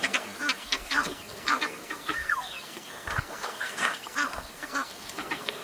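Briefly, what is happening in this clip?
Two African elephants splashing and wrestling in a waterhole.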